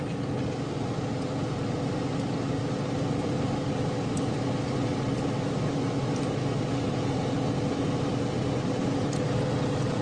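A steady mechanical hum with a few faint clicks.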